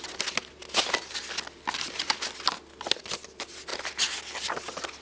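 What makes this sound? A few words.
paper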